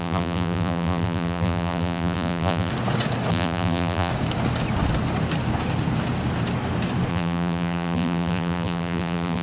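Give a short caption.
A horse's hooves falling on soft arena sand as it trots, faint and irregular.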